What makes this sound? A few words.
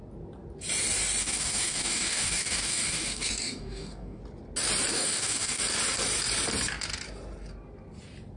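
spray can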